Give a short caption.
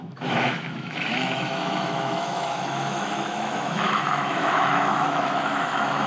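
Hand-held immersion blender motor running steadily while it blends a cheddar cheese sauce in a pot.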